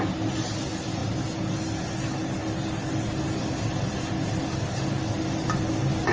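Butter melting and sizzling in an aluminium pan over a low gas flame, a steady hiss, as the pan is swirled on the burner. The pan knocks twice against the burner grate near the end.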